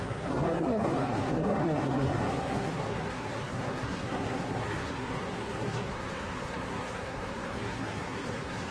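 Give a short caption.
Steady heavy rain falling on a roof.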